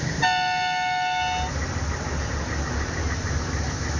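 A vehicle horn sounds once, a steady two-tone blast lasting just over a second, then a low vehicle rumble runs on.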